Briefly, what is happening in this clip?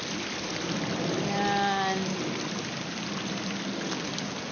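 Shallow stream running over flat rock slabs: a steady hiss of running water.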